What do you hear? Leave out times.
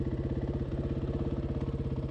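KTM 450 EXC single-cylinder four-stroke dirt bike engine idling at a standstill, running steadily with a fast, even beat.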